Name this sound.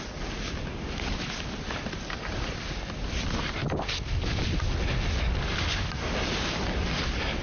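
skiing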